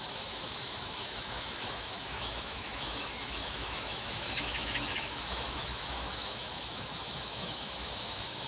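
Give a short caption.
Outdoor summer ambience of insects buzzing steadily.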